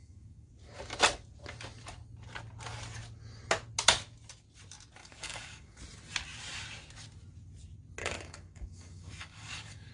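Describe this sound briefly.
Handling noise from reassembling a DLP projector: its plastic chassis and metal-shielded circuit board being shifted and set into place, giving scattered sharp clicks and knocks.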